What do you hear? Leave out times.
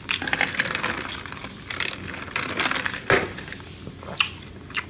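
Close-up mouth sounds of someone eating McDonald's french fries: chewing with many short wet clicks.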